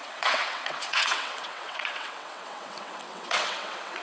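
Three sharp baseball impacts, each with a short echoing tail: the first two close together, the third a couple of seconds later.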